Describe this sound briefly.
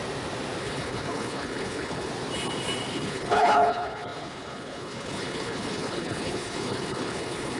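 Steady din of a busy railway station.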